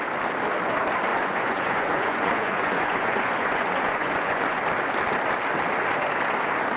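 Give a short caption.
Applause.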